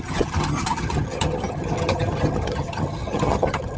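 Small electric car's cabin rattling and clicking as it drives over a rutted dirt road, over a low tyre rumble, with a sharp knock about half a second in and another near the end.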